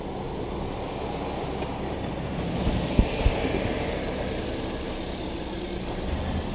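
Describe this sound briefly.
Off-road 4x4's engine running as it crawls over and past through deep snow, with tyres churning snow.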